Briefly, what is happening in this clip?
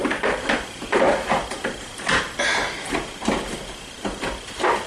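Plastic glue bottles knocking and clacking against one another and the plastic bowl as a hand rummages through them.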